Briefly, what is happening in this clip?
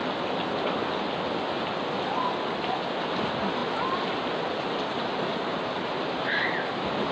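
Heavy rain pouring onto a swimming pool and its surrounds, a dense, steady hiss. Brief faint voices come through it now and then.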